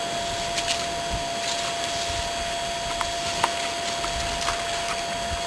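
A few scattered dry cracks and snaps of twigs and branches breaking as African elephants browse in the trees, over a steady hiss with a faint high whine.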